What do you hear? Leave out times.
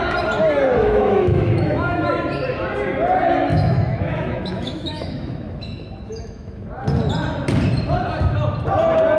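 Volleyball rally in a reverberant gymnasium: sharp smacks of the ball being served, set and hit, echoing off the walls, mixed with players' calls and spectators' shouts.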